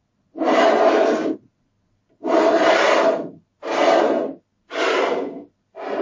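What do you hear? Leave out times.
Small magnetic balls rubbing, rolling and clicking against one another as hands push and shape them.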